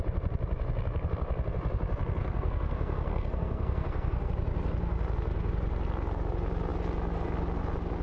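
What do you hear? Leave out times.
Bell UH-1H Huey and AH-1 Cobra helicopters flying by in formation: the loud, steady beat of their two-bladed rotors over their turbine engines.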